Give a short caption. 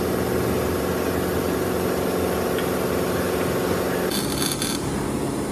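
Steady workshop machine noise with a low hum, broken by a few sharp metallic clicks and knocks.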